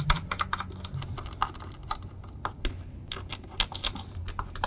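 Irregular light clicks and taps of small bolts being started by hand through a steel seat plate into a plastic seat base.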